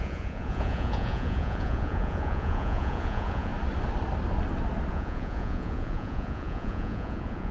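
Steady city street noise, mostly the low rumble of road traffic.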